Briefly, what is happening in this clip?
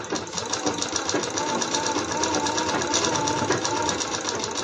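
Usha sewing machine running at speed, stitching a seam in one steady, rapid run of stitches.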